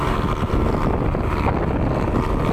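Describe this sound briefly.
Wind rushing over the microphone of a moving motorcycle, with the engine running steadily underneath.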